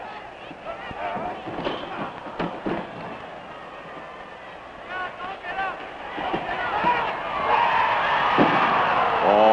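Arena crowd at a professional wrestling match: a steady noise of many voices with scattered shouts, swelling louder over the second half. It is heard through an old 16 mm optical film soundtrack.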